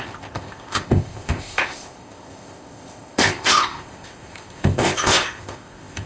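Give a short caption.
Bakers handling bread dough: irregular soft thuds as dough balls are set down and pressed on a floured board.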